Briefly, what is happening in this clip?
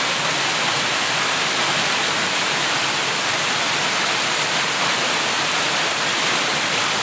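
Small creek waterfall cascading over stepped rock ledges: a steady, even rush of splashing water.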